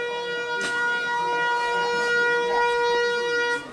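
One long, steady horn blast at a single unchanging pitch, cutting off near the end, with faint voices underneath.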